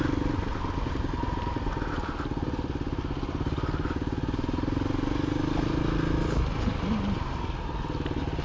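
Kawasaki KLR 250 dual-sport motorcycle's single-cylinder four-stroke engine running under way, with even firing pulses. The engine eases off a little past the middle and picks up again near the end.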